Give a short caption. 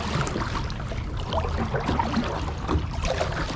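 Kayak paddle strokes: the blades dipping into the water and dripping, in scattered splashes, over a steady low rumble of wind on the microphone.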